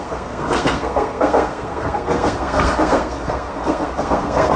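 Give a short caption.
Electric commuter train on the JR Kisei Line heard from inside a passenger car while running.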